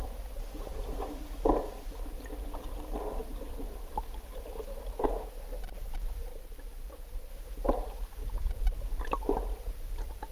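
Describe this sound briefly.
Muffled underwater sound picked up through a camera's waterproof housing.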